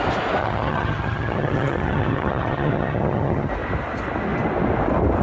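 Turbofan engines of a regional jet on final approach, a steady rushing drone with a faint high whine through the first half. Wind buffets the microphone, loudest near the end.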